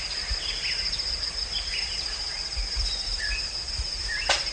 N Coast Rd, Sapapalii, Samoa - Village morning
July 2000